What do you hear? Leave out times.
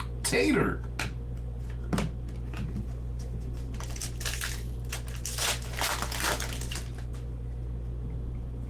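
Foil wrapper of a 2020-21 Upper Deck Artifacts hockey card pack being torn open and crinkled by hand.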